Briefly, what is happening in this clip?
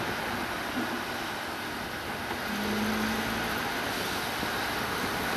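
A car driving along a road: steady tyre and road noise with the engine's hum.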